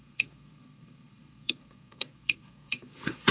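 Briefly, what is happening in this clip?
Sharp, isolated clicks, about eight of them at uneven intervals, from a stylus tapping on a pen tablet while units are handwritten.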